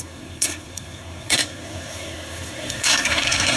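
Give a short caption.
Small metal clutch parts of a Makita 6222D cordless driver drill clicking and clinking as they are pulled apart by hand and set down on a wooden workbench. The sharp clicks come scattered.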